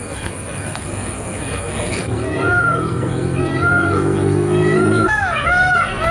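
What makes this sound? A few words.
bird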